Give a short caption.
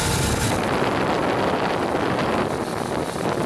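Steady vehicle engine noise with wind buffeting the microphone.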